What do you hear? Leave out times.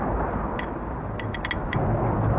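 Light metallic clicks and clinks of exhaust manifold studs, nuts and a wrench being handled and fitted at a 4G63 cylinder head, irregular and scattered.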